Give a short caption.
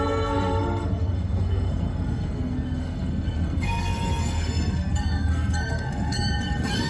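Diesel-electric locomotive backing over a grade crossing.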